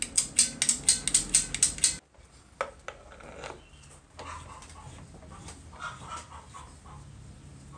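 Chicken clucking: a fast run of about ten loud clucks, then softer, scattered clucking.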